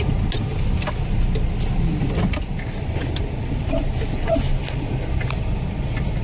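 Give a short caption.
Car driving, heard from inside the cabin: a steady low engine and road rumble with scattered sharp knocks and rattles.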